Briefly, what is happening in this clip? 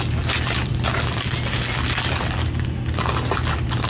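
Plastic packaging crinkling and crackling irregularly as it is handled and opened.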